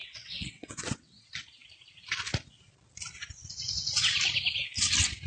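A nightingale singing in bursts of fast, high trills and warbled phrases, the longest trill held for over a second near the end. Several sharp knocks and a low rumble of handling noise run underneath.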